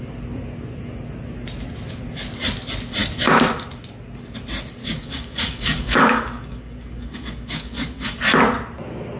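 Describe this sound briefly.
Kitchen knife cutting a Korean radish on a plastic cutting board: sharp strokes as the blade goes through the firm radish and knocks the board, in irregular runs with pauses.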